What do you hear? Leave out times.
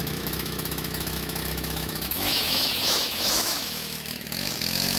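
Stihl FS 91 R string trimmer's small 4-MIX engine running and revving up and down as the nylon cutting line edges grass along a concrete sidewalk. The pitch rises and falls with the throttle, easing off briefly several times. This is a test cut of the freshly re-strung trimmer head.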